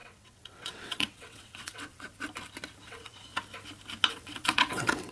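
Screwdriver working the small screws out of a model steam engine's sheet-metal firebox and boiler straps: irregular little metallic clicks and scrapes, getting busier toward the end.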